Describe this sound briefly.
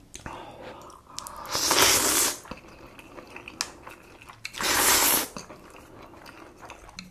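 Close-up eating sounds of a person eating spicy naengmyeon noodles and kimchi: steady chewing with crunchy bites.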